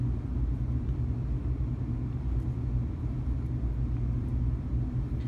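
Steady low background rumble, with no distinct knocks or clicks.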